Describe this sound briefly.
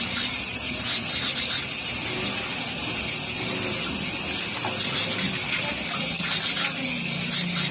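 Tap water running steadily into a plastic tub and trickling over its rim, with a few sharp clicks.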